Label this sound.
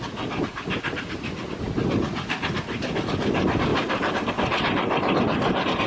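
steam train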